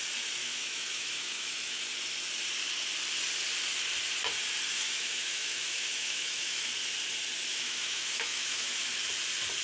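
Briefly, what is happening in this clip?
Raw bacon strips sizzling steadily in a hot nonstick frying pan as more are laid in.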